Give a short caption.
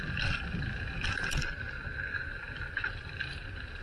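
Sounds of a bicycle being ridden: a low rumble of tyres and air, with frequent short rattling clicks and knocks from bumps, over a steady high whine.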